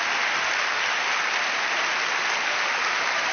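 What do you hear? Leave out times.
A large concert-hall audience applauding steadily after an orchestral performance, with a few faint calls over the clapping.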